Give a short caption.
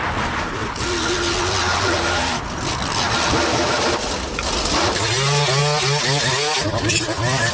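Petrol handheld leaf blower running steadily at high throttle, blowing grass clippings off lawn and footpath; the sound changes abruptly several times.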